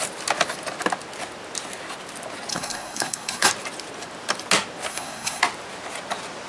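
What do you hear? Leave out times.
Irregular sharp clicks and taps of small plastic and metal laptop parts being handled, unclipped and set down during hand disassembly of an Alienware M17x R3, with a few louder clicks scattered through.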